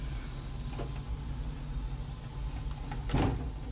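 A sharp plastic pop about three and a half seconds in as the white PTFE filament tube is pulled out of the 3D printer print head's push-fit coupling, with a few faint clicks of handling before it, over a steady low hum.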